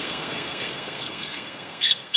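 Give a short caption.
Great kiskadee calling.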